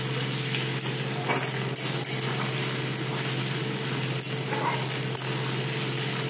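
Chopped onion and crushed ginger sizzling in hot oil and ghee in a metal kadai, while a metal spatula stirs them, scraping and clinking against the pan a few times.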